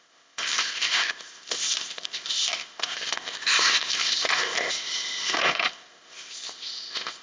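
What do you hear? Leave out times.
Cardboard shipping box being handled and opened.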